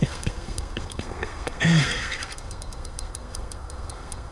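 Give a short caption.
Ice-fishing reel ticking rapidly and evenly while the angler works a big lake trout on a bent rod, over a steady low wind rumble on the microphone.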